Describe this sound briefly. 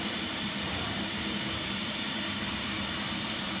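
A 2001 Zelmer Wodnik 619.5 water-filter vacuum cleaner running steadily while washing a carpet, drawing through its spray-extraction nozzle.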